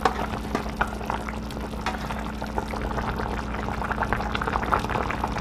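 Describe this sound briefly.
Gochujang stew boiling in a stainless steel pot, a steady bubbling, with a wooden spoon stirring and knocking against the pot now and then. A steady low hum runs underneath.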